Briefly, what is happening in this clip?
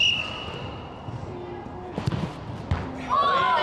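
A penalty kick.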